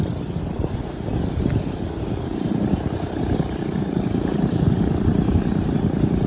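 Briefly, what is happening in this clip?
Low, rumbling wind-and-water noise over open river water, growing slowly louder.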